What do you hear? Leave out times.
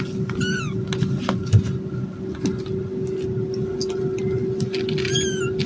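18-day-old kittens mewing.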